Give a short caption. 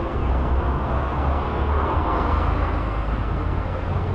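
Car traffic.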